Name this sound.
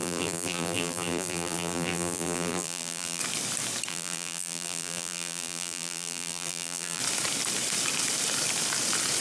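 rain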